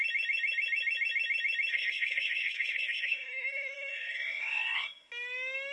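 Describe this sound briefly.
Cheap Chinese 12 V motorcycle alarm siren (Master Racing, rated 125 dB) running through its tone cycle: a steady warble, a pause, rapid pulsing beeps, quick falling sweeps, another warble, two long rising whoops.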